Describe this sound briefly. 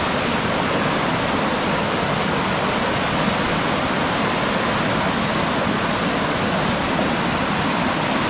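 Floodwater rushing steadily, an even loud hiss with no breaks.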